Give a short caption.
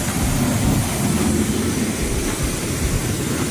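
Steam cleaner's jet hissing steadily as it sprays down engine-bay parts, over a low steady rumble.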